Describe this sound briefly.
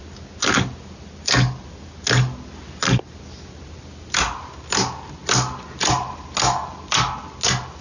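Hands squishing and poking slime, making sharp clicking pops as the slime is pressed.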